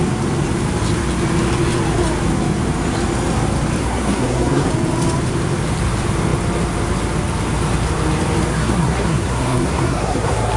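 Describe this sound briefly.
Cabin noise inside a 2010 NABI 40-SFW transit bus under way: its Cummins ISL9 diesel engine and drivetrain running, with steady road and tyre noise.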